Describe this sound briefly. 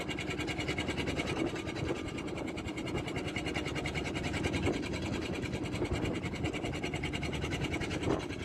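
Fishing boat's engine running steadily at idle, an even mechanical hum with no change in speed.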